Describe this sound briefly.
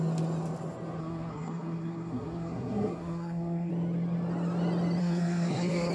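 Audi RS Q e-tron electric rally car driving on a dirt track, with a steady low drone throughout.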